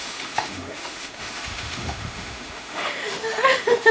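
Garden hose spray pattering on a wet brick patio, a steady rain-like hiss. Near the end a short pitched cry rises above it.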